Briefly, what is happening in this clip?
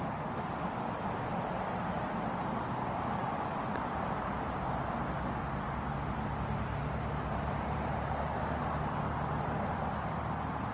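Road traffic from a busy road: a steady wash of passing vehicles with a heavy engine's low rumble.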